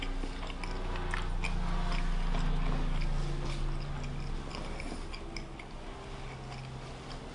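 Close-miked chewing of food, with small, irregular wet mouth clicks.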